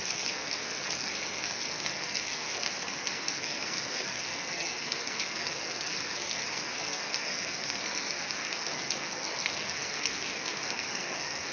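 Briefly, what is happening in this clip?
Heavy rain falling steadily, a dense even hiss of drops striking surfaces.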